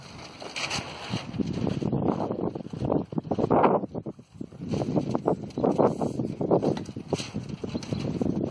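A small steel-framed land yacht trike rolling on concrete, its wheels and perforated galvanized steel tubing rattling in irregular surges as it is pushed along by foot, with wind on the microphone.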